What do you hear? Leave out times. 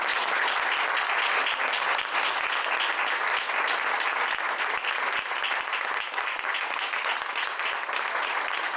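Audience applauding steadily.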